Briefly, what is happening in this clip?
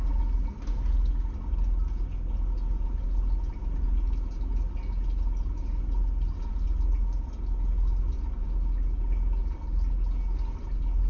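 Solenoid coolant valve of a cryostat for a spectrophotometer ticking as it opens and closes.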